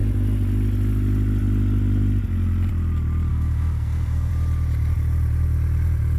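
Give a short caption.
2012 Kawasaki Ninja ZX-14R's 1441 cc inline-four idling steadily through a Two Brothers Racing Black Series M2 dual exhaust.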